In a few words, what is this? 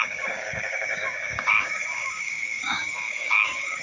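frog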